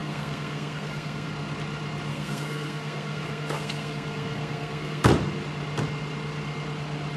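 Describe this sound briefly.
Rear-loader garbage truck idling with a steady low hum.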